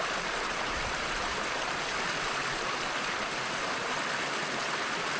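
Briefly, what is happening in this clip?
Mountain stream running steadily over rocks: an even rushing hiss of water.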